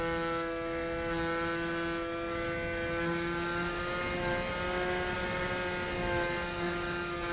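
Aerobird RC plane's small electric motor and propeller whining steadily in flight, picked up close by a camcorder built into the fuselage; the pitch shifts slightly about halfway through.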